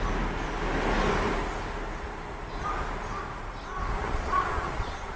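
Crows calling from a bare tree: short calls that start about halfway through and come more often near the end, over a steady low background rumble.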